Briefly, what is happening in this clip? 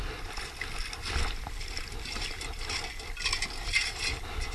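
Stainless steel sand scoop worked in shallow lake water: water sloshing and scraping as it digs into the bottom.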